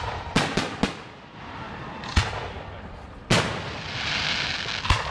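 Aerial firework shells bursting: about eight sharp bangs at uneven intervals, some in quick pairs. About four seconds in, a hiss lasts for about a second among the bursts.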